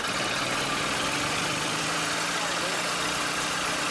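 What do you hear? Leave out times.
A 1925 Ford Model T's four-cylinder flathead engine being started. There is a short burst, a brief lull.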